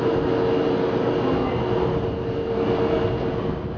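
Osaka Municipal Subway 20 series electric train standing at the platform, its onboard equipment giving a steady hum with two held tones over a noisy rumble, easing slightly near the end.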